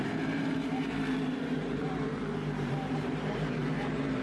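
Pack of modified stock cars racing, their V8 engines running hard at high revs as several cars pass together, with the engine notes overlapping and shifting slightly in pitch.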